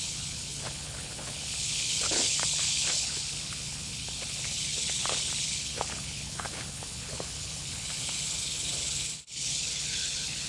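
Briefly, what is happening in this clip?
Outdoor insect chorus.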